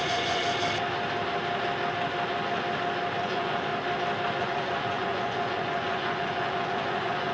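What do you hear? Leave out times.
Metal lathe running, its spindle spinning a 4-inch ductile iron bar, with a steady whine from the drive.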